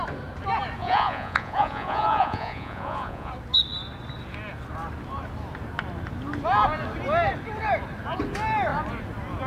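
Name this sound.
shouting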